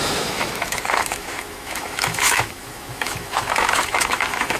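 Plastic laptop charger tips clicking and rattling in a plastic tray, with cables rustling, as gloved hands rummage through them. Irregular light clicks, the loudest about two and a half seconds in and a quick run of small ones near the end.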